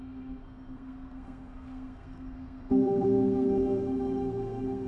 cologne, rheinseilbahn, klanginstallation 3klangreise
temporäre klanginstallation dreiklangreise
ort: koeln, rheinseilbahn
anlass: 50jähriges jubiläum der seilbahn
projekt im rahmen und auftrag der musiktriennale - koeln - fs - sound in public spaces
frühjahr 2007